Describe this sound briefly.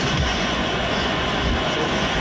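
Steady hiss and low rumble of an old camcorder's room sound in a quiet hall, with a few faint short clicks.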